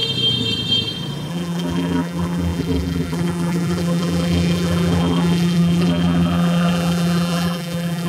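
A motor vehicle's engine passes, its low hum swelling to a peak about two-thirds of the way through and then easing off. Near the start there is a steady high-pitched tone lasting about a second and a half.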